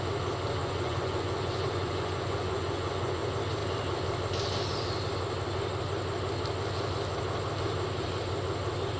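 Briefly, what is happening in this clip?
Steady railway-station ambience at night: a low, even mechanical hum under a constant hiss.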